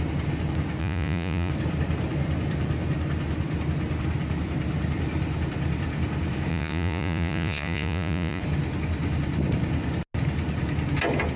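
Komatsu 705A motor grader's diesel engine idling steadily, heard close in the engine bay by the air-conditioning compressor, with a few light clicks.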